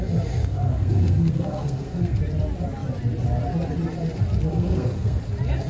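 Indistinct speech at a moderate level over a steady low background rumble.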